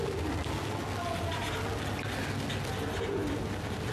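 A bird cooing in low calls, once at the start and again about three seconds in, over faint scratching of a marker writing on paper.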